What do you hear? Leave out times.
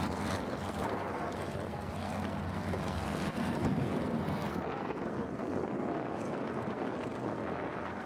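Nine-cylinder Pratt & Whitney R-1340 radial engines of North American T-6 Texan trainers running at taxi power as the planes roll past one after another, a steady propeller-driven engine sound that swells as one passes closest.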